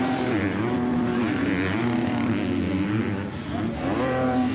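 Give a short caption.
Motocross bike engines revving up and down through the corners, their pitch rising and falling again and again as the throttle opens and shuts.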